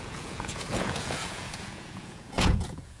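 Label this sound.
car door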